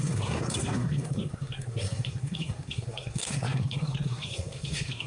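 Low, steady hum of running machinery with a quick, even series of high chirps, about four or five a second, and one sharp click about halfway through.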